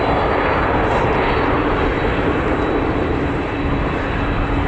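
The twin turbofan engines of a Boeing 767-300 airliner running steadily at low taxi power as it turns on the runway to line up for takeoff.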